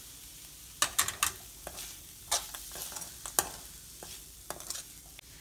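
Metal spoon stirring flattened-rice kesari with cashews in a steel kadai, scraping and clicking against the pan several times over a faint steady hiss.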